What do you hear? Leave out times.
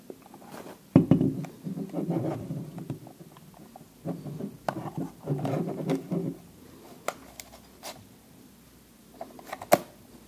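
Hands handling a DJI Mini 2's plastic remote controller: scattered clicks and stretches of rubbing and scraping as it is turned over and its phone-holder clamp is pulled open.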